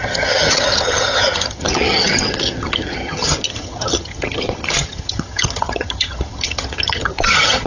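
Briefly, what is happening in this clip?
Close-miked mouth sounds of a person eating braised bone marrow: wet chewing, lip-smacking and biting, heard as many short, irregular clicks.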